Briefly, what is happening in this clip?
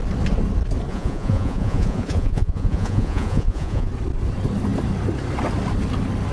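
Steady wind noise buffeting the microphone on a small open fishing boat, with a low steady drone underneath.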